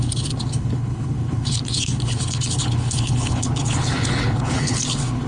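Fingers handling and turning a small die-cast Matchbox excavator with a plastic base: light, scattered clicks and scratches, over a low steady hum.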